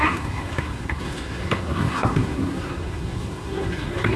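Light handling sounds of thread being wrapped by hand onto a fishing rod blank sitting in the rollers of a rod-wrapping stand: scattered small clicks and soft rustling.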